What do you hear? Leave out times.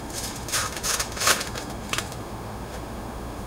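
Topps Chrome trading cards flicking and sliding against each other as a stack is thumbed through by hand. The faint flicks come in three short clusters.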